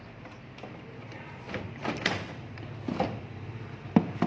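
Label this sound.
copier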